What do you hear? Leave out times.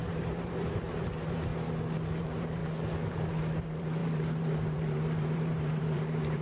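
Jet ski engine running steadily at cruising speed, with water rushing past and wind buffeting the microphone.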